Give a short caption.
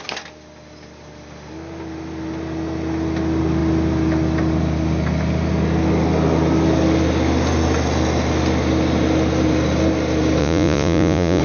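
Bobcat mini excavator's diesel engine running with a steady hydraulic whine, growing louder as the arm works under load.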